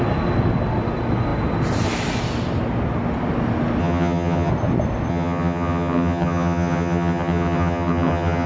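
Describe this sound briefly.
City street traffic with a battery-powered streetcar and electric trolleybuses passing: a steady low hum and a thin high whine.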